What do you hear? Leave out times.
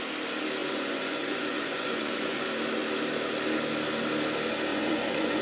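A small boat's motor running at a steady speed: an even hum under a loud, constant rushing noise.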